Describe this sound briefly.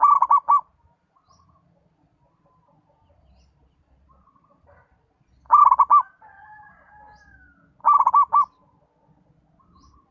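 Zebra dove (perkutut) cooing in short phrases of three or four rapid staccato notes.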